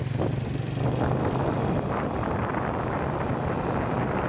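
Motorcycle engine running steadily while riding, with heavy wind rushing over the microphone; the engine's low hum drops back a little about halfway through.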